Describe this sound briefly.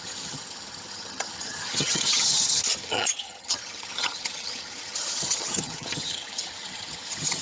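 Footsteps and handling noise of someone working on a dirt yard: scattered scuffs, scrapes and light knocks.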